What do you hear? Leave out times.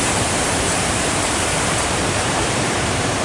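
Heavy surf.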